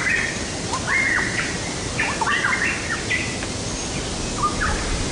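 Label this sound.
bird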